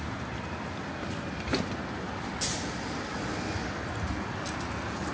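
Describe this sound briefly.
City street traffic.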